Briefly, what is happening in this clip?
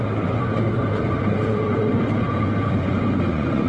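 Small open-car ride train running steadily along its track, with a constant low drone and the rolling noise of the cars.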